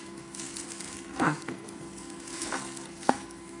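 Small handling sounds of a little battery-powered light being turned over in the hands: a sharp click at the start and another near the end, with a soft rustle between, over a steady low hum and hiss.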